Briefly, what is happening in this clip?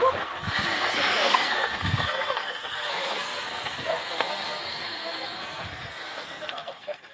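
Electric ducted fan of a Freewing Mirage 2000 RC jet whining.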